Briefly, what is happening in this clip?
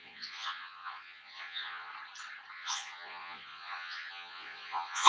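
Close-miked wet chewing of a soft-bun fried burger, with squishy, smacking mouth sounds and many short clicks.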